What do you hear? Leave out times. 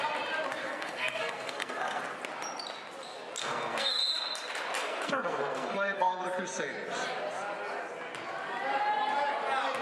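Basketball bouncing on a hardwood gym floor during play, with indistinct voices of players and spectators calling out, echoing in the large hall.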